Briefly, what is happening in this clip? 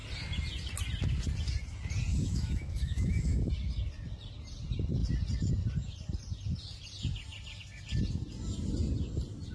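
Small birds chirping and twittering in the background, over irregular low rumbling gusts on the microphone.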